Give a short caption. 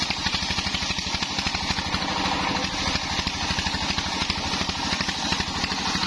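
Stationary single-cylinder diesel engine running steadily under load, belt-driving a homemade circular saw while the blade rips a waru log lengthwise.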